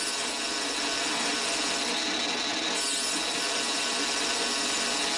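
Mini lathe running steadily with its chuck turning, the tool facing the end of a brass bar about 25 thousandths per pass. Its motor and drive make a constant noise with faint steady high tones, and the cutting adds to it.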